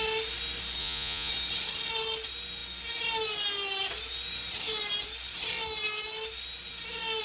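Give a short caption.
Dremel 4000 rotary tool driving a burr through a flex shaft, carving wood: a high whine that dips in pitch again and again as the burr bites into the wood and recovers as it lifts off, the loudness rising and falling with each touch.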